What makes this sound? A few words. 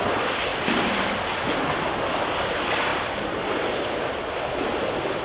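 swimming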